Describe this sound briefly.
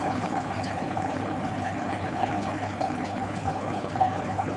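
Aquarium water bubbling and trickling steadily, from air rising through the tank's air-driven sponge filter, with small pops scattered throughout.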